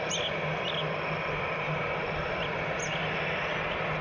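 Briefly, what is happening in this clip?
Steady hum of an Airbus A320-216's CFM56 jet engines at low taxi power, with small birds chirping repeatedly over it.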